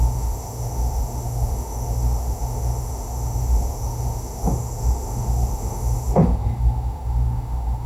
Sound effects > Objects / House appliances
COMAv-Samsung Galaxy Smartphone, CU DVD Player, Close, Start, Run, Stop, Open Nicholas Judy TDC
A DVD player closing, starting, running, stopping and opening.
close, dvd, dvd-player, open, Phone-recording, player, run, start, stop